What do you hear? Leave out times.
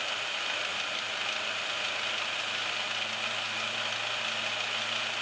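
Bauer portable band saw running steadily as its blade cuts through a small piece of steel, with a steady high whine over the blade's hiss.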